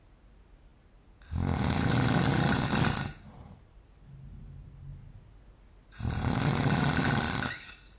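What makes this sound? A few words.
snoring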